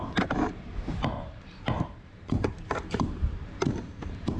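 A pestle pounding in a mortar: about a dozen sharp, unevenly spaced strikes.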